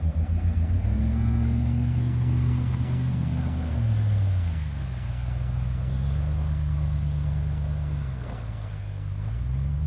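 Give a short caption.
Land Rover Discovery's engine working through deep mud.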